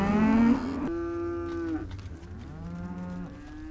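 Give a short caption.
Beef cows of a Simmental herd mooing.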